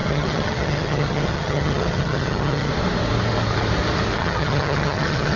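2001 Audi A4 1.8T quattro's turbocharged four-cylinder engine, with a gutted catalytic converter, running at low revs as the car creeps slowly forward out of the garage, soon after a cold start.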